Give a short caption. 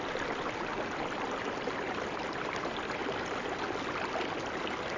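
Steady rushing and trickling water, an even noise with many fine crackling splashes.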